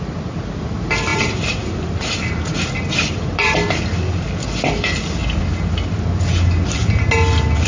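A spoon stirring popped popcorn in a metal pot, mixing in the masala seasoning: repeated scraping and clinking against the pot, several strikes ringing briefly. It starts about half a second in.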